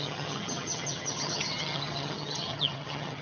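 Mercury outboard motor on a Bass Tracker bass boat running at low speed, a steady low hum that thins out about halfway through. Birds chirp over it, with a few quick falling chirps and a fast trill about half a second in.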